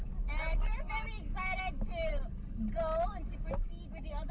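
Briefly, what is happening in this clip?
People talking and exclaiming over the steady low hum of a boat engine running.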